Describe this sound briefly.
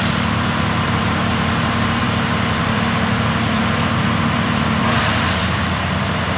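A running engine's steady low hum, with a few faint brief scrapes over it.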